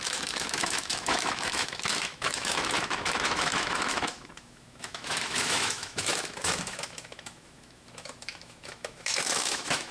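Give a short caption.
Plastic zip-top bags crinkling as sliced cucumbers, chopped onions and diced peppers are shaken out of them into a large bowl, in three long stretches with quieter rustling between.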